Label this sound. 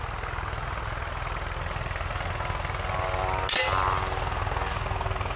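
air rifle pellet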